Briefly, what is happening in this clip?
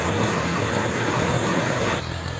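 Solis 4215 E tractor's diesel engine running steadily while tilling with a rotavator.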